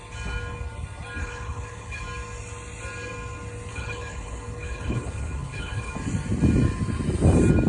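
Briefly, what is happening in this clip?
Frisco 1630 2-10-0 steam locomotive moving slowly with a steady low rumble and hum.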